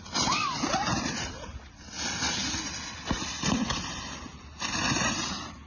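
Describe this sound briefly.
Jumping jack firecracker going off: hissing, spraying bursts broken by several sharp cracks.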